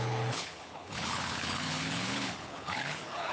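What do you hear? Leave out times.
Off-road mud trucks and a buggy, heard in a series of cut clips: engines revving up and down under hard throttle, with people shouting.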